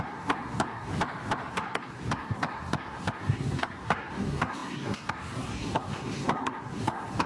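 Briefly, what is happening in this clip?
Chalk tapping and scraping on a blackboard while writing.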